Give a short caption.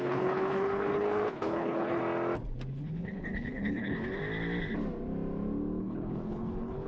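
Lexus LC 500's naturally aspirated 5.0-litre V8 under hard acceleration, its pitch climbing and dropping back at several upshifts.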